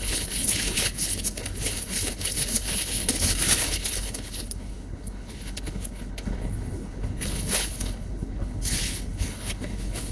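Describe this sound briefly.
Close-up chewing and mouth sounds of someone eating takeout, with scattered small clicks.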